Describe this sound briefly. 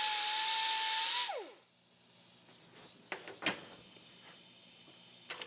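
Air-powered die grinder with a small abrasive disc grinding a small steel piece.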